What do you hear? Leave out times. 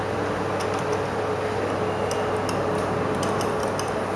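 Steady hum and hiss inside an Otis traction elevator cab standing at a landing.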